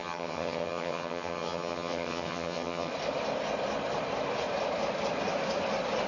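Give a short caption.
Fowler diesel shunting locomotive with a Rolls-Royce engine running as it rolls slowly towards the listener, its engine growing steadily louder as it nears. Scattered sharp clicks from the wheels on the rails.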